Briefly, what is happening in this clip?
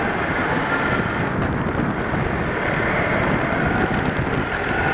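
Onboard sound of a HobbyKing Trooper 1/10 4x4 short-course RC truck lapping a paved track: its electric motor and gears whine, rising again and again as it speeds up out of the corners, over a steady rush of tyre and wind noise.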